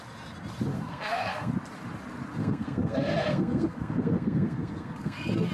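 Goats bleating three times, calling after their keeper as he walks off: about a second in, again midway, and once more near the end. A low rustling runs underneath.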